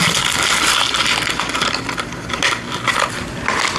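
Plastic packaging crinkling and rustling as it is handled, with several light clicks and taps in the second half.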